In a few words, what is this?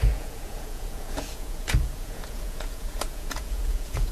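trading cards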